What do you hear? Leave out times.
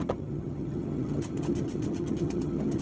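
MIG welder arc-welding the sheet steel of a 1986 Ford F150 cab: a steady, fast crackle over a low hum.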